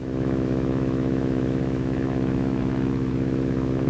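A de Havilland Chipmunk's four-cylinder Gipsy Major engine running in flight, a steady drone with a fast even pulse. It fades in just after the start.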